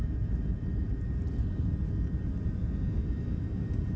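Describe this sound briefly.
Boeing 737-700's CFM56-7B turbofan engines at takeoff thrust, heard from inside the cabin over the wing: a loud, steady roar with several steady tones on top, running through the takeoff roll and on into the climb after liftoff.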